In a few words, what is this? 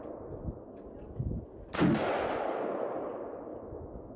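rifle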